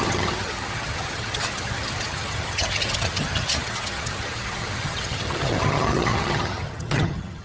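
Steady rain falling, with a few sharp drip-like ticks. A single dull thud comes about six and a half seconds in, after which the rain is quieter.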